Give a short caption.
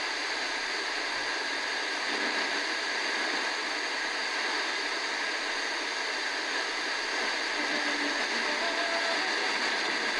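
Steady AM static hissing from the Eton FR-250's speaker while it is tuned across the daytime medium-wave band, with a very weak station barely showing through the noise.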